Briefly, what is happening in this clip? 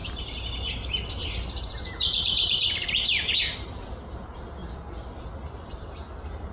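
Outdoor birdsong: many short high chirps and a few falling notes.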